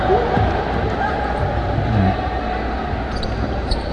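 Basketball bouncing on a hardwood court during play, over the steady hum of a large indoor hall with faint voices. There are short high squeaks near the end.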